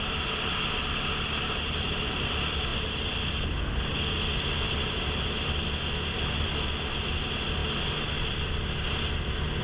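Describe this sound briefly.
Motorcycle cruising at highway speed: a steady rush of wind over the microphone, with the engine and tyre noise running underneath.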